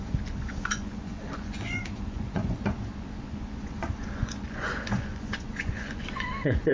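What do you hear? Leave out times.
Domestic cat meowing in short calls several times, with scattered clicks and knocks as it paws and scrambles on a wooden shelf.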